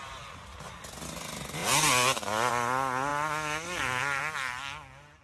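Dirt bike engine revving. About one and a half seconds in it is opened up hard with a loud burst of noise and climbs sharply in pitch, then holds high with small throttle wobbles before fading out near the end.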